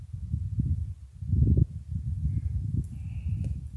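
Low, uneven rumble of wind on the microphone, swelling briefly between one and a half and two seconds in.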